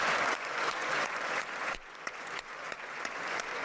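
Audience applause in a large parliament chamber: a dense round of clapping that thins out within the first second into evenly spaced single claps, about three a second.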